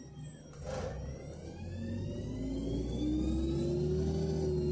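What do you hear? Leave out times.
LiAZ 5292.67 city bus with its YaMZ-53624 compressed-natural-gas engine and ZF automatic gearbox, heard from inside the cabin, accelerating.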